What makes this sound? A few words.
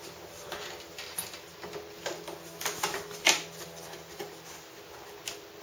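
box handling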